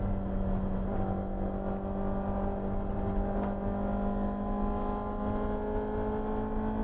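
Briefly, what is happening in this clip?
Rear-engined Simca race car's four-cylinder engine, heard from inside the cockpit, running hard at high revs. Its pitch climbs slowly through each gear.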